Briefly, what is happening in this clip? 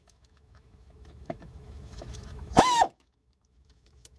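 Cordless power tool with a deep socket spinning in bursts on the starter's top mounting bolt.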